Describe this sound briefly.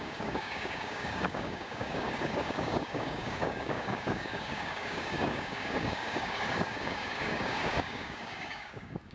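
Indian Railways Jan Shatabdi Express, hauled by an electric locomotive, passing close by at high speed.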